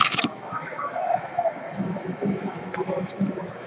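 Paper envelope handled and opened by hand: a brief loud rustling scrape right at the start, then irregular rustling and crackling of paper against the tabletop.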